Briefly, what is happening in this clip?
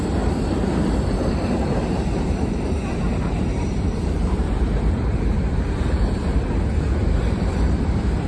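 Norfolk Southern mixed freight train's cars rolling across a steel girder bridge: a loud, steady rumble of wheels on rail that goes on without a break.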